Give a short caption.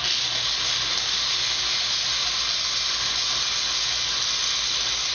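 Flux-core arc welding overhead with a 90-amp wire-feed welder, joining a light-gauge steel stud to a steel joist.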